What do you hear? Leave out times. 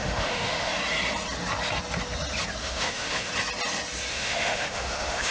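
Canister vacuum cleaner running with a steady motor whine and a rush of air through the hose, as it is worked over car footwell carpet. Frequent small clicks and rattles run through it.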